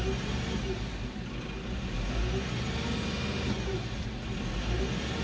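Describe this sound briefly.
Telehandler's diesel engine running at raised revs while its boom lifts a window head up to the gable wall.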